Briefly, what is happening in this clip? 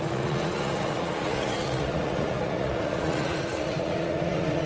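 Claas Jaguar 970 forage harvester with its MAN V8 engine running under load while chopping sorghum, a loud, steady machine drone, joined by a tractor running close alongside.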